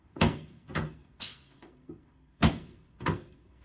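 Dull knocks against a padded chiropractic table as the patient's legs are bent up and moved during a Nachlas test: four sharp knocks in two pairs, with a brief rustling rush between the first pair and the second.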